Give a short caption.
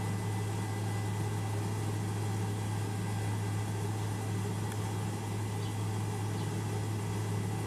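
Helicopter cabin noise in level flight.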